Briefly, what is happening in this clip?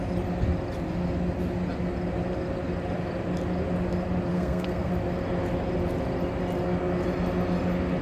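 Commuter train with its locomotive running past at a distance: a steady low engine drone.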